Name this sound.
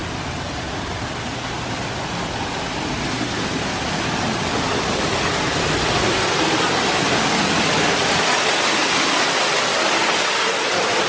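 waterfall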